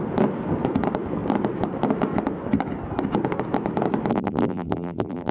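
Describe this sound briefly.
Fireworks display in full barrage: a dense, unbroken crackle of many rapid sharp cracks and pops over a steady rumble, from fountains and crackling stars going off together.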